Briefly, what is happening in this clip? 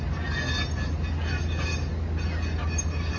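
The hand-cranked gearing of a twin-barrel anti-aircraft gun mount being turned by its handwheel: metal gears squeak and click irregularly over a steady low hum.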